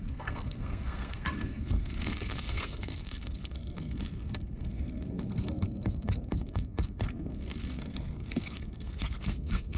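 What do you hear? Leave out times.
The back of a hatchet hammering wooden stakes into the ground.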